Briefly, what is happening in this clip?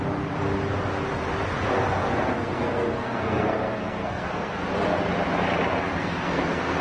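Steady road traffic noise, with the hum of passing engines rising and fading.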